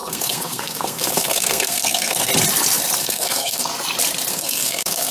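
Kitchen tap running into a stainless steel sink, the stream splashing over a plucked grouse being rinsed by hand.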